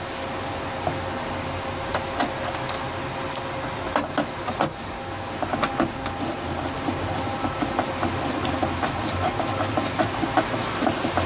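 Screwdriver driving a screw through the receiver's circuit board into the metal chassis: scattered clicks and taps, then a run of rapid small ticks from about five and a half seconds in as the screw is turned.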